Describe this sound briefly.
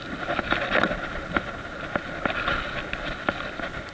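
Mountain bike riding over a bumpy dirt and grass trail.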